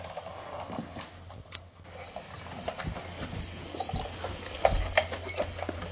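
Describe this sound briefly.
Hard plastic toy tractor and trailer pushed over carpet by hand: scattered clicks and knocks of plastic parts and wheels, with a few brief high chirps now and then.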